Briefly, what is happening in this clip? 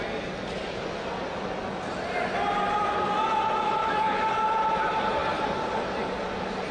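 Spectators in an indoor sports arena.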